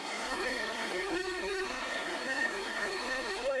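Oreck upright vacuum cleaner running steadily on carpet: a rushing noise with a steady high whine.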